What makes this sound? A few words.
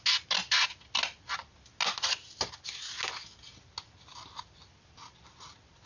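scissors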